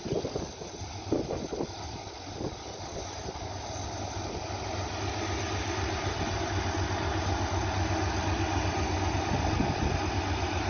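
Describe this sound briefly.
Diesel locomotive's engine rumbling as the locomotive runs slowly up to couple onto the train's carriages, growing louder as it draws near.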